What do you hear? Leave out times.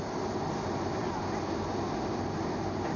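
Jet airliner taxiing after landing, heard from inside the cabin: a steady low rumble and hum from the engines at idle, with no sudden events.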